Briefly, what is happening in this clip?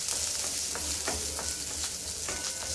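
Shallots, garlic and green chilli sizzling in hot oil in a kadai, stirred with a wooden spatula that clicks and scrapes against the pan again and again.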